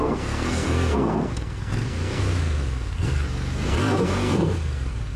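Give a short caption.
Yamaha Ténéré 700's parallel-twin engine running under load on a muddy forest trail.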